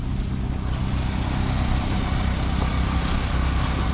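Rain falling on a flooded concrete road, with wind rumbling on the microphone. A vehicle's tyres hiss through the standing water, swelling about half a second in and easing near the end.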